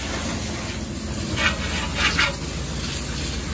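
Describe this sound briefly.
Long-handled scrub brush washing the side of a van, water spraying and bristles scrubbing the panel, over a steady low rumble.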